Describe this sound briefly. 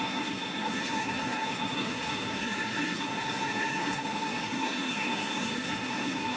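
Wood core milling machine for broom handles running steadily, milling wooden rods into round handles: a continuous high whine over even mechanical noise.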